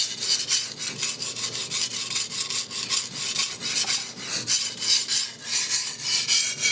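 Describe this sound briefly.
A white-steel cleaver blade being rubbed back and forth on a coarse 320-grit Nubatama Bamboo Japanese waterstone: a gritty, hissing scrape in rapid, even strokes.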